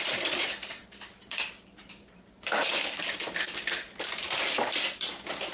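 Irregular clattering, clicking and scraping of kitchen items being handled: a baking powder can and its lid, and utensils being rummaged for a teaspoon. The sounds come in two main stretches with a single click between them.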